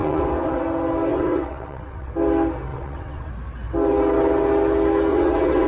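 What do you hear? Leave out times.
Multi-chime air horn of CSX freight locomotive 767 blowing a horn salute.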